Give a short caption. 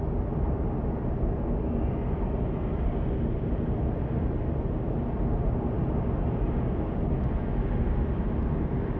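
Car driving at motorway speed, heard from inside the cabin: a steady rumble of tyres on the road and engine hum, without change.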